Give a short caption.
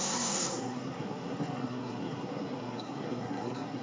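Branson ultrasonic cleaning tank running its ultrasonics.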